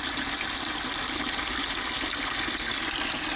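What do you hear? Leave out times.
Water pouring in a steady, splashing stream out of the open anode-rod port of a Suburban RV water heater into a plastic bucket, as the tank drains after the anode rod is unscrewed.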